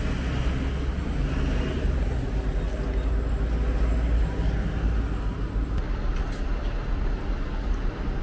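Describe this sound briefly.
Emergency-vehicle sirens.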